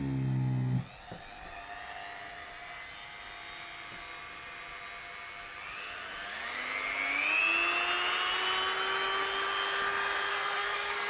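Motor of a 130 W INGCO mini die grinder running with a drill bit, boring into wood. At first its whine falls in pitch under load and drops away abruptly at about a second and a half; then it runs steadily, rises in pitch over a couple of seconds and holds a higher steady whine.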